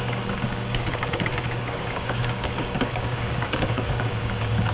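Typing on a computer keyboard: irregular key clicks, with a couple of louder keystrokes near the end, over a steady low hum.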